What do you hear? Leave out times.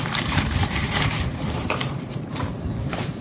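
Paper envelope and banknotes being handled.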